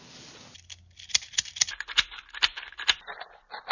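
A hand-held 3D-printed plastic scissor linkage being worked, its printed arms and pivot pins clicking and clacking. About a dozen irregular, sharp clicks begin about a second in.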